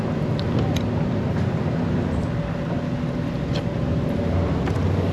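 Steady low engine drone, a motor running nearby, with a few faint clicks over it.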